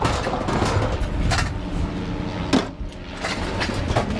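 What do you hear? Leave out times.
Pieces of scrap clanking and knocking as they are handled and tossed, a dozen or so sharp hits spread through the stretch, over a steady low hum.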